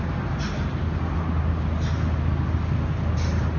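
A steady low droning hum, with a few faint brief sounds on top of it.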